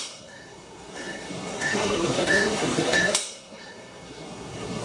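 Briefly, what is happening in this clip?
Hammer blows on red-hot steel over an anvil: a steady run of light, ringing strikes.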